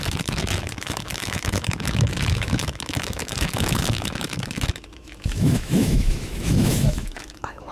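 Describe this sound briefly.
A Lysol disinfecting wipes soft plastic pack and a wet wipe handled right at the microphone: the wipe pulled out of the pack, the plastic crinkling, and the wipe crumpled and rubbed. It comes in stretches of busy rustling with sparser crackles and clicks between them.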